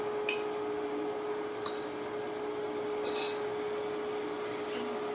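Steady hum from an induction cooker heating a hot pot, with a few light clicks and clinks of chopsticks and utensils against dishes.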